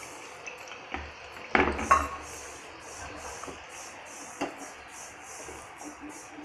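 Metal skimmer knocking and scraping against the frying pan as fried gujiya are lifted out of hot oil, with the loudest clanks about one and a half seconds in. The oil sizzles steadily underneath.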